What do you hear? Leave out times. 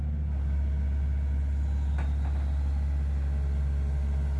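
Mini crawler excavator's diesel engine running steadily as its hydraulics work the boom to right a machine that has thrown a track.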